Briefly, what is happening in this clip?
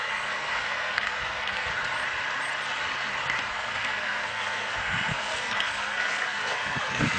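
Garden-scale model train running along its track, heard from on board.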